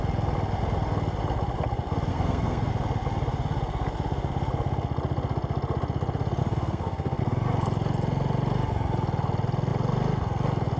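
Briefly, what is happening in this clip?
Motorcycle engine running steadily as the bike rides along at low speed.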